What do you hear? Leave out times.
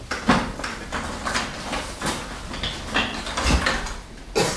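Hands rummaging in a plastic bucket: irregular scrapes and knocks.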